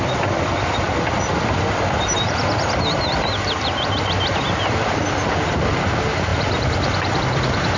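Large diesel machinery running steadily with a low engine drone and continuous metallic clatter, with a few sharp clanks. Small birds chirp over it twice, a run of quick falling notes.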